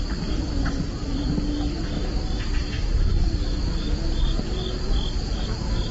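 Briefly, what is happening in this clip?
A steady, high-pitched chorus of insects chirping.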